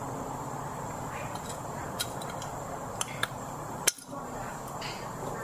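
A few light, sharp metallic clicks and clinks as the clutch fork and throw-out bearing are handled onto the transmission's input shaft snout, over steady workshop background noise.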